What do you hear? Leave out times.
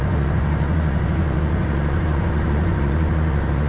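Hitachi EX75UR excavator's diesel engine running at a steady speed while its hydraulic dozer blade is worked.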